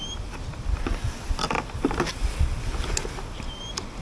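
Hands handling plastic XT60 battery connectors and wiring on a cordless mower's battery box: a few faint clicks and rustles scattered through, over a low rumble.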